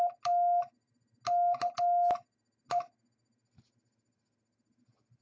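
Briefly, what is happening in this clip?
Morse code sent by hand on a straight telegraph key: a steady beep switched on and off in four letters, dash-dot-dash-dot, dash-dash-dash, dash-dot-dash, dot, spelling C-O-K-E. Each stroke of the key adds a small mechanical click.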